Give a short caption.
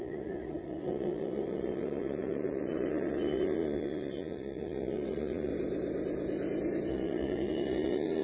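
Radio-controlled hydraulic wheel loader running as it pushes soil with its bucket.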